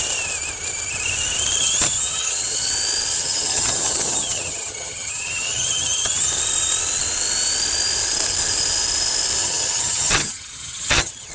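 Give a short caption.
Electric RC short-course truck's motor and drivetrain whining, the pitch rising and falling again and again with the throttle, over tyre noise on gravel.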